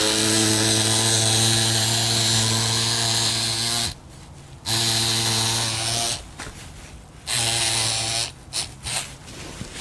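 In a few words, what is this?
electric cutter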